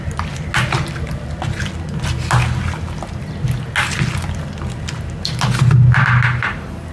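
A metal spoon stirring cut fruit in juice in a plastic bowl: wet squelching broken by scattered clicks of the spoon against the bowl, with a quick run of them a little past halfway.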